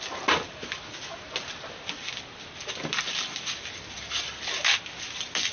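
Dried corn being husked and shelled by hand: a few sharp, irregular knocks of cobs, the loudest about half a second in and another about four and a half seconds in, with dry husks rustling between.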